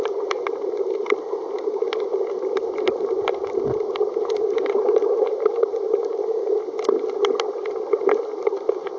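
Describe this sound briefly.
Underwater ambience heard through a submerged camera: a steady muffled water rush with scattered crackling clicks throughout.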